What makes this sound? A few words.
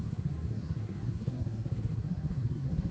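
motorcycle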